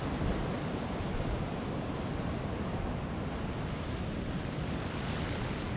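Surf breaking offshore and foamy wash running up the beach, a steady rushing noise with wind buffeting the microphone.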